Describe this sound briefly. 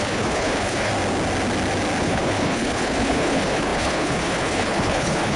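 A vehicle's engine running while driving on a gravel road, its pitch rising and falling in long swells as the throttle changes. A loud, steady rushing noise from wind and the road sits over it.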